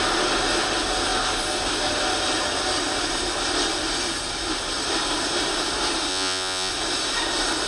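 Freight train hopper cars rolling past, a steady noise of wheels on rail, heard through a television speaker.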